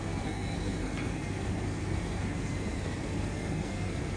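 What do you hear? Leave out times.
Combine harvester's engine and machinery running steadily while it unloads threshed wheat through its spout, a loud, even drone with a strong low hum.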